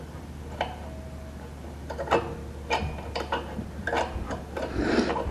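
Light metal clicks and taps from a lawnmower engine's automatic choke plate and lever being worked by hand, a handful of separate clicks spread out, then a short scuffing rub near the end.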